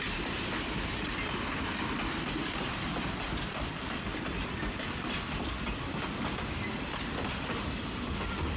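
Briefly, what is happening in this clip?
Steam locomotive running, with a steady rush of steam and rail noise.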